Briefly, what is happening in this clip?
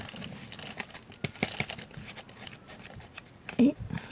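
Crinkling and rustling of small packaging handled at close range.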